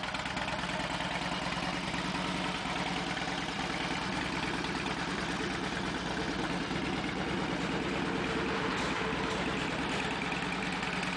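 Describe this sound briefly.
A 2005 Harley-Davidson touring motorcycle's V-twin engine idling steadily.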